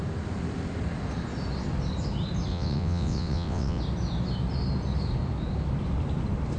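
Steady low outdoor ambient rumble, with a small songbird singing a quick twittering phrase of rapid high notes starting about a second in and lasting about two and a half seconds.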